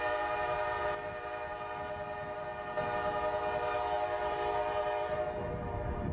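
Diesel freight locomotive sounding its multi-note air horn in a long steady blast that dips slightly in volume for a couple of seconds, then cuts off about five and a half seconds in, leaving the low rumble of the approaching train.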